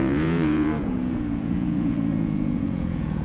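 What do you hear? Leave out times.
2022 Honda CRF250R's 250cc single-cylinder four-stroke engine under hard riding: revving up through the gears again and again, pitch climbing on each pull and dropping at each shift or throttle-off.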